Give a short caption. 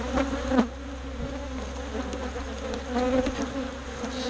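Honeybees buzzing around opened hives, a dense steady hum of many wingbeats with individual bees swelling louder as they fly close past. Scattered clunks of wooden hive boxes and frames being handled sound through it.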